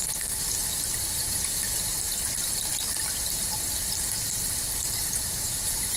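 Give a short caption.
Rainstick trickling: a faint, steady patter of many tiny ticks.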